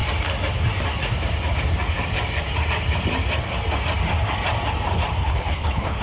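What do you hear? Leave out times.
Steam-hauled passenger train pulling away, its coach wheels clicking over the rail joints above a steady low rumble. The train is headed by Bulleid Battle of Britain class Pacific 34070 Manston.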